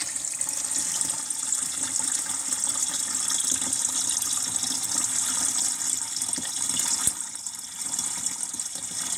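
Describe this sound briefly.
Water pouring steadily from the fill inlet into the tub of a Zeny portable washing machine, splashing into the water already there as the tub fills toward the medium line.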